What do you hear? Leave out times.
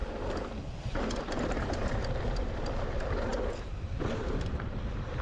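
Mountain bike ridden fast down dry dirt singletrack: tyres rolling and crunching on dirt, the bike rattling over bumps, with heavy wind buffeting the handlebar camera's microphone.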